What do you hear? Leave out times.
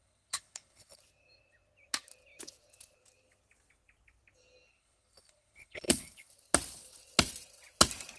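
Hatchet chopping a thin sapling.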